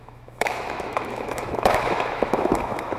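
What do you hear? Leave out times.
Inline hockey skates rolling on a plastic court floor.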